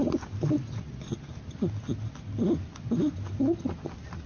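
Domestic rabbit clucking while it eats leafy greens: a run of short clucks, a few a second. Clucking is a happy, content sound.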